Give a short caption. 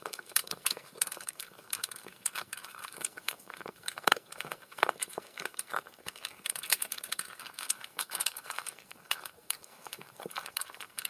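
A red squirrel cracking and chewing seeds: irregular sharp crunches and clicks, coming in quick clusters.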